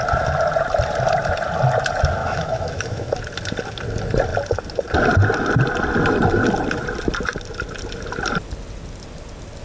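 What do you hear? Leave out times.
Open-air water ambience with a heavy low rumble of wind on the microphone.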